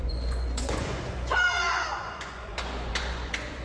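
Table tennis rally ending with a sharp hit of the ball about a second in, then a short shout from a player. A run of light ball clicks and bounces follows.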